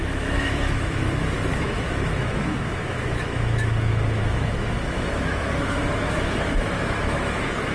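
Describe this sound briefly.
A car driving through town traffic: steady engine and road rumble.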